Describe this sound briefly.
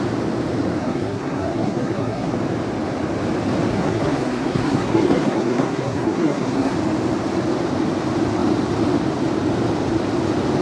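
Muddy floodwater rushing down a stony channel: a loud, steady rushing without breaks.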